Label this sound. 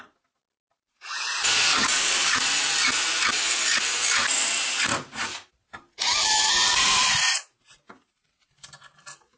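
drill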